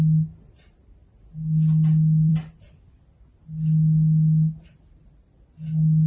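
Mobile phone vibrating on the table: a low steady buzz that comes on for about a second and stops for about a second, four times over, the pattern of an incoming call.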